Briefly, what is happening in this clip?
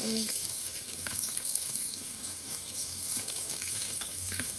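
Kitchen tap running steadily into a stainless-steel sink, with light scraping ticks as a pinfish is scaled with a bread knife.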